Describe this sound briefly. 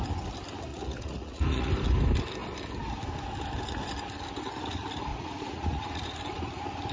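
Motorcycle engine running while riding a rough off-road forest trail.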